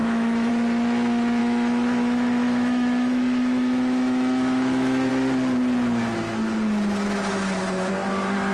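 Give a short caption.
Hillclimb race car engine under hard load.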